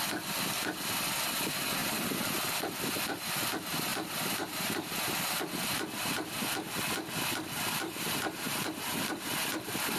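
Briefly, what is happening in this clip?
Steady whir of a fan throughout.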